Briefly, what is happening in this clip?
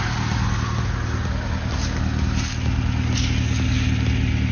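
Lada Niva 4x4's engine idling steadily with a low, even hum. A few light clicks and knocks are heard over it.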